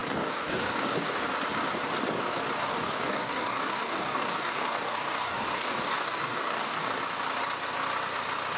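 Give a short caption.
Diesel engine of narrow-gauge locomotive 2921 001 running steadily close by.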